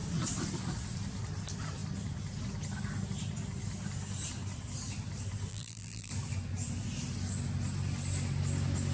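Steady low rumble of a motor vehicle's engine running, with a faint hiss that comes and goes above it.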